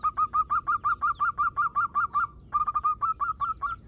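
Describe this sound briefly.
Zebra dove (perkutut) calling.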